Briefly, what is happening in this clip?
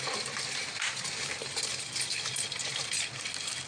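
Small river crabs being broken and shelled by hand over a steel bowl with water: wet crackling and sharp clicks.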